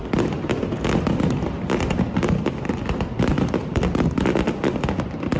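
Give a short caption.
Fireworks display.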